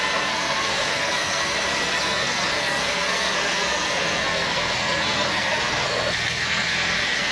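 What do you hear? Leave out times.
Vertical band sawmill running steadily while sawing a teak log lengthwise into slabs.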